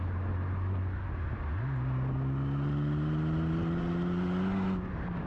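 Honda Civic Type R FL5's turbocharged four-cylinder heard at the tailpipes through an R1 Titan titanium exhaust on the move. The engine note holds steady, jumps up in pitch about one and a half seconds in and climbs as the car pulls, then eases off near the end, with wind and road noise underneath.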